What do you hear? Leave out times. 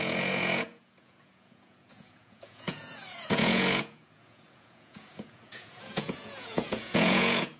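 Cordless drill-driver running in short bursts as it drives long wood screws into a solid wooden block: four runs.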